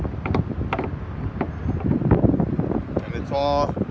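Wind rumbling on a handheld phone microphone, with irregular handling bumps. A short held pitched sound comes near the end.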